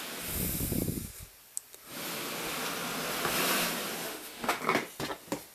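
Plastic snake tubs being handled in a wooden rack: a low scraping slide about half a second in and rustling handling noise, then a run of sharp clicks and knocks around four and a half seconds in.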